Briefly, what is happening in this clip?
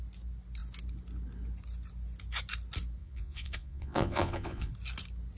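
Kennedy half dollars clinking against one another as they are flipped one at a time and set on a stack.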